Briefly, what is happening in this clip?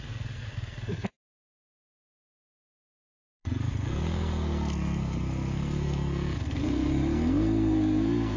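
250cc enduro dirt-bike engine revving hard under load, climbing a steep sandy slope.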